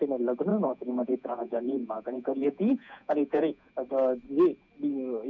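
Speech only: a news narrator talking without pause, in a voice with a radio-like quality, over a faint steady high tone.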